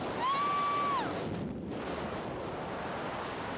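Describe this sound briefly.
Freefall wind rushing hard over the microphone during a tandem skydive.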